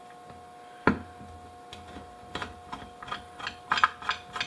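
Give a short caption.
Irregular light clicks and ticks of a hand screwdriver backing out screws and of a circuit board and its heat sink being handled.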